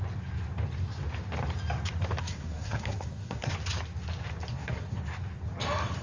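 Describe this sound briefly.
Indoor hall ambience: a steady low hum, with scattered small knocks and brief faint murmurs and shuffles from spectators.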